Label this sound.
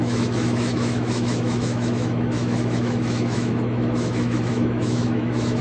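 rag rubbing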